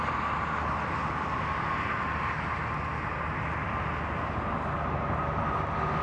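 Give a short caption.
Steady road traffic noise with a constant low engine hum, as of vehicles idling and passing on a busy highway.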